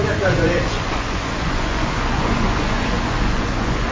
Nova Gorica, Slovenija - Ulica ob bazenu
Slow walking down fast food street.
Recorded with Zoom H5 + AKG C568 B
Nova Gorica, Slovenia